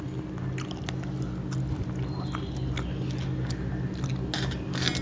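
People eating rice with their hands from steel plates: chewing, with scattered small clicks of fingers and food against the plates, over a steady low hum.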